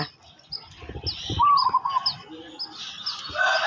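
Small birds chirping, short high chirps about twice a second, with a rooster starting to crow near the end.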